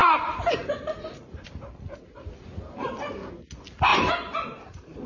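A dog barking and yipping excitedly as it jumps on a person, with two loud outbursts, one just after the start and one about three and a half seconds in.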